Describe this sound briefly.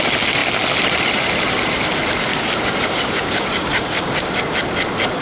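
Homemade solenoid engine running.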